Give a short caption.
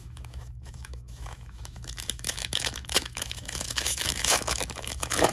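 Foil wrapper of a trading-card pack being torn open and crinkled by hand.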